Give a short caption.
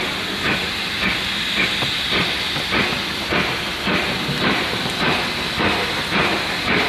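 GWR Modified Hall No. 6989 'Wightwick Hall', a two-cylinder 4-6-0 steam locomotive, working a train at low speed.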